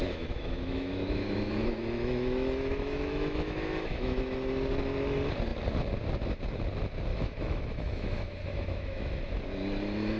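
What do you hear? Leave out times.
Triumph Tiger 1200's three-cylinder engine pulling up through the gears, its pitch rising and dropping back at each shift, in three bursts of acceleration. Heavy wind rumble on the microphone from riding with the screen lowered runs under it throughout.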